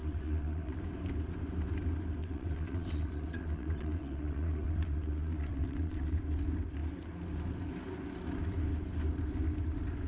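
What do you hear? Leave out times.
Steady low rumble of riding noise, with light rattling clicks scattered throughout.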